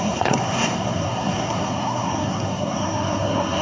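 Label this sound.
ambience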